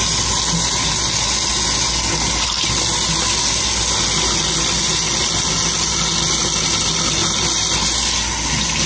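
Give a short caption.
Pull-down kitchen faucet spray running steadily, the water splashing over a wet cat's fur and into a stainless steel sink as the cat is rinsed during its bath.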